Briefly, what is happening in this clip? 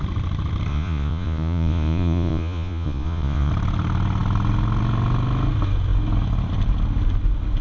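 Harley-Davidson V-twin motorcycle engine heard from the rider's seat: a low rumble while the bike rolls slowly.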